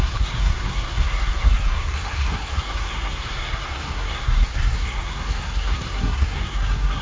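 Petrol flowing from a Birchmeier Rapidon 6 fuel can's push-down valve spout into the fuel tank of a Toro Greenmaster 1000 reel mower, a faint steady trickle under a continuous low rumble.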